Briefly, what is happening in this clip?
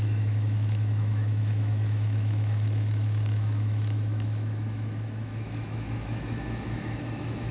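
Jet airliner engines heard from inside the cabin: a steady low hum.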